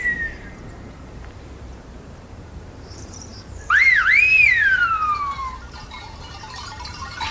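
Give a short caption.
Silbo Gomero, the whistled language of La Gomera.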